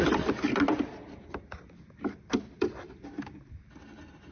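Screwdriver scraping and rattling against the plastic side-mirror housing for about a second as it pries at the hidden tab holding the marker-light lens, then a few sharp separate clicks of the tool against the plastic.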